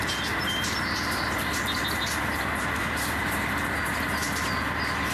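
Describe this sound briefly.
Small birds chirping in short, scattered calls over a steady rumble and hiss from a distant diesel freight train.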